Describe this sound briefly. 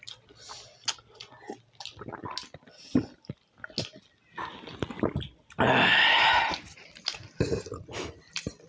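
Close-miked chewing and wet mouth clicks of people eating pasta and roti by hand.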